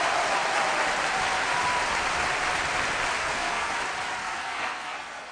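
Crowd applause, a steady dense clatter of clapping that fades out over the last second or so.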